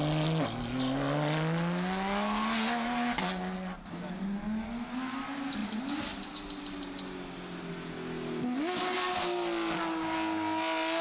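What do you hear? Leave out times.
Porsche 911 GT3 RS's naturally aspirated flat-six, fitted with a Dundon Motorsport megaphone full exhaust, accelerating hard away from a standstill.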